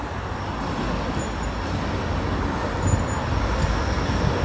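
Diesel freight locomotives led by an EMD SD40-3 approaching with a long train of tank cars: a steady low engine rumble that grows slowly louder as the train nears.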